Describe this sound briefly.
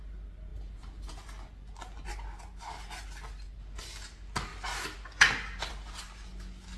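Rustling and rubbing of paper and plastic as album booklets, packaging and photo cards are handled.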